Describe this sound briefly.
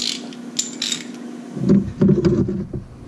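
Hand tools clicking and clinking against metal parts in a car's engine bay while a socket tool is fitted to the crankshaft pulley bolt, over a faint steady hum.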